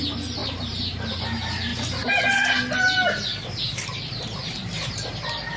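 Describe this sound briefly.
Domestic chickens clucking.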